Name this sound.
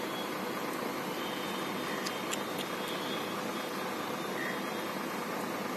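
excavator engine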